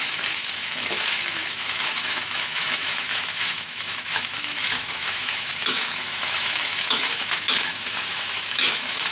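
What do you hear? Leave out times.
Fried rice sizzling in a hot wok while a metal spatula stirs and tosses it.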